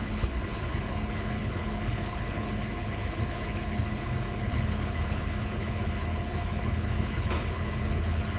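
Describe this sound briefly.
Steady hum and rumble of the onboard equipment inside a Newag Impuls 2 electric multiple unit standing at a station.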